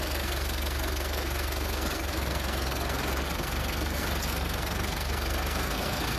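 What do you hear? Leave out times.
Tractor diesel engine running steadily while driving, heard from inside the cab: a deep, even drone.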